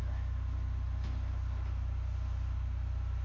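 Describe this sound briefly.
Engine of a high-pressure drain jetter running steadily: a loud, low drone with a regular pulsing, and a few faint clicks over it.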